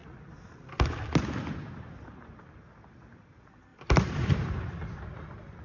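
Aerial fireworks shells bursting: two sharp bangs about a second in, then another close pair about four seconds in, each trailing off in a long fading rumble.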